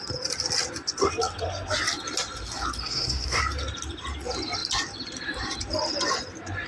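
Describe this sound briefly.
Birds calling faintly: several quick, high-pitched trills and scattered chirps. A couple of sharp clicks stand out.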